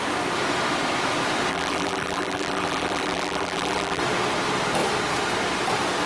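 Steady even rush of air conditioning and equipment cooling fans, with two light clicks about four and a half and five and a half seconds in from the plastic cover of a wall-mounted cable enclosure being handled.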